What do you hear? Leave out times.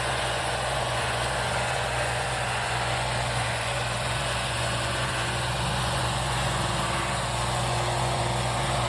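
MT-65 farm tractor's diesel engine running steadily under load as it drives a rear rotary tiller through the soil.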